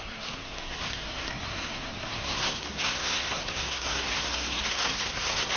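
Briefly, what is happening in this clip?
Thin plastic gloves crinkling and loose grains of soaked purple sticky rice rustling and shifting as dough balls are rolled in the rice to coat them.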